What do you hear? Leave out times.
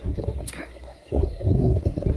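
Wind buffeting the microphone in gusts.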